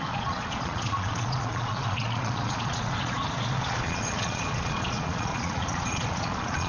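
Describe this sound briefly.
Small garden water fountain splashing and trickling steadily, its jets of droplets falling back in a constant patter.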